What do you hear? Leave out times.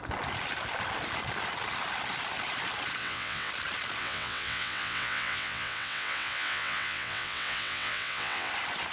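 Loud wind rush over a phone's microphone carried on a moving motorcycle.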